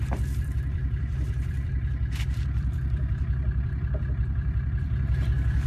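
A four-wheel-drive's engine running at a steady low rumble, with a couple of faint clicks over it.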